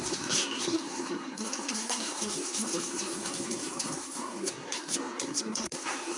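Oiled hands taking and shaping soft lotus-stem and potato kabab mixture into patties over a bowl: faint scattered handling clicks and dabs over a steady low hum.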